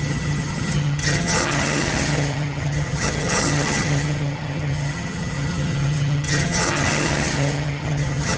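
A 400-cubic-inch V8 engine in a modified Holden Commodore being revved in several blips. Each time the pitch climbs quickly and then drops back towards idle.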